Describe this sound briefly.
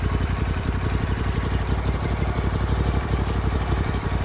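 Mud Buddy Sport V 44 V-twin mud motor being started.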